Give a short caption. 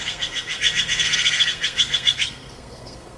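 American crows cawing in repeated runs of harsh, evenly spaced caws.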